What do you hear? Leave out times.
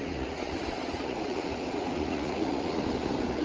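Ocean surf washing onto a sandy beach, a steady rush that swells louder now and then, with wind buffeting the microphone.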